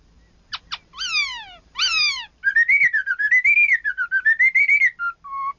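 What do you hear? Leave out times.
Black-throated laughingthrush singing: a long, varied run of loud whistled phrases made of fast repeated notes and rapid trills.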